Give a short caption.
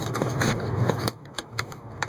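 Scattered sharp clicks and light rattles of a plastic wiring sleeve and wiring connectors being handled and worked free under a 1970s GM steering column. There is faint rustling in between.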